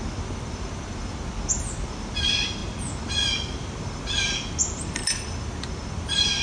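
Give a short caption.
Small birds chirping outdoors.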